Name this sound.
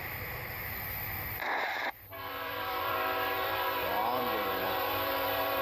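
train horn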